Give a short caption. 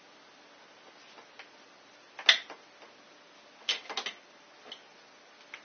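Scattered sharp metallic clicks and clinks of a hand tool working a brass fitting on a PEX water line.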